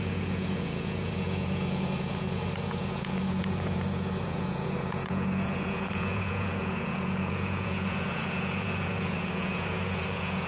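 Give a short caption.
Crickets chirping in an even, rapid pulse over other insects, with a steady, wavering low hum underneath. A few sharp clicks are scattered through.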